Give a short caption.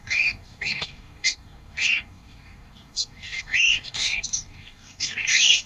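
Budgie and cockatiel nestlings cheeping inside a wooden nest box.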